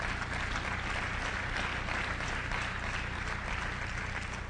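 Audience applauding: a steady patter of many hands clapping that fades away near the end.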